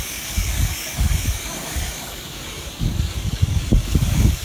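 Aerosol spray paint can hissing steadily as paint is sprayed, with irregular low rumbles underneath that grow louder near the end.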